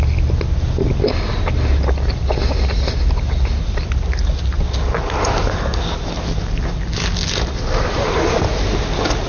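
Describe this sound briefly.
Close-up eating sounds: toast being bitten and chewed, with small crunches and mouth clicks scattered through. A steady low hum runs underneath.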